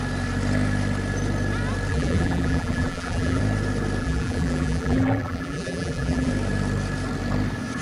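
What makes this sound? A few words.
pickup truck engine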